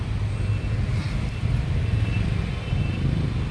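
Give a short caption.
Street traffic of cars and motorbikes: a steady low rumble throughout.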